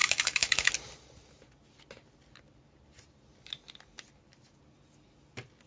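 A dropper bottle of speed paint shaken hard for just over a second, its mixing ball rattling rapidly inside, followed by a few faint light knocks as things are handled on the desk.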